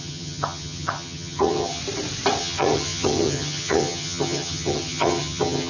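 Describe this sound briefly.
Sliced ginger, garlic and onion sizzling in butter and oil in a nonstick frying pan, with a wooden spoon scraping and tapping the pan over and over as it stirs.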